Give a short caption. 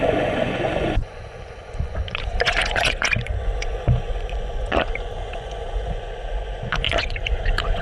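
Underwater audio from a Water Wolf fishing-line camera being pulled through the water: a steady low rush of water against the housing, with scattered clicks and knocks.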